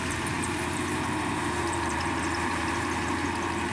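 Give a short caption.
Kubota rice combine harvester's engine running steadily.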